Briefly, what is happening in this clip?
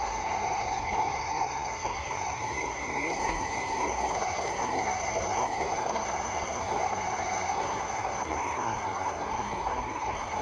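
Kawasaki & CSR Sifang C151B metro train running through a tunnel, heard from inside the carriage.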